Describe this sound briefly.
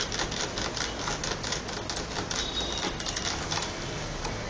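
Small Phillips screwdriver backing out the screws that hold a laptop's hard-drive caddy: a rapid, irregular run of light clicks and scrapes as the tip works in the screw heads and the loosened screws are handled.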